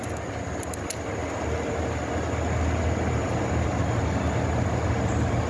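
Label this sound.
vehicle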